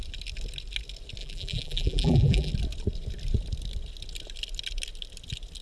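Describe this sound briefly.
Muffled underwater sound heard through an action camera's waterproof housing.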